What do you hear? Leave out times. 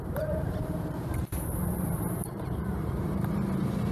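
EMD diesel locomotive approaching with a passenger train, its engine giving a low, steady, pulsing throb.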